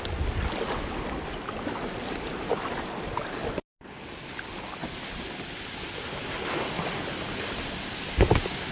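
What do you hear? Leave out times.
Water splashing and dripping from kayak paddle strokes, with the sea lapping around the hull and wind buffeting the microphone.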